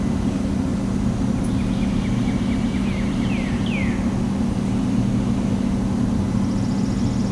Soundscapes > Urban
AMBSubn-Summer Morning Birdsong in Neighborhood Cul de sac, Nearby pool pump, AC hum, train noise QCF Trussville Alabama Zoom H1n
Early summer morning in a wooded neighborhood in Central Alabama. AC Hum, Pool Pump, automated pool cleaner, distant train yard noise.
summer, Train